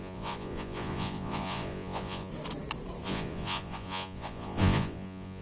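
Rubik's Clock being solved at speed: a rapid run of small clicks from its pins being pushed and dials being turned. About four and a half seconds in, a loud slap as the clock is put down and the hands hit the Speed Stacks G5 stackmat timer to stop it.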